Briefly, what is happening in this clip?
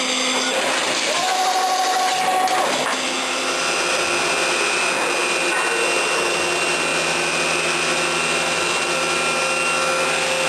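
Makino A-77 CNC horizontal machining center cutting metal: the 40 hp spindle runs with a steady whine of several held tones over cutting and coolant noise.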